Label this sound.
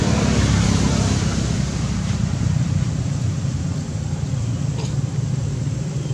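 engine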